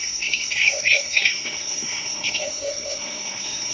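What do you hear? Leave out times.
Steady high drone of insects with birds calling over it.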